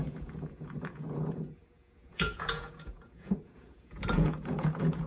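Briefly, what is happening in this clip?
Metal spoon scraping through soaked soybeans in a plastic colander and tipping them into a glass blender jar: beans and spoon clattering against the glass in a few bouts of rattling clicks.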